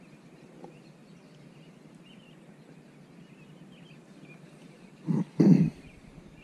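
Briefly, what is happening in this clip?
A cast with a baitcasting reel: a sharp click.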